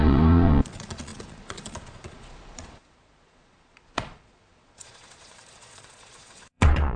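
A short, loud pitched tone, then typing on a MacBook keyboard in quick clicks for about two seconds. The laptop lid shuts with a single knock, then food sizzles in a frying pan, and another loud tone comes in near the end.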